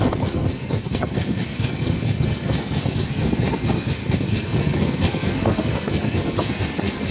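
Running noise of a moving passenger train, heard at an open coach doorway: a steady rumble with wheels clattering over rail joints and points.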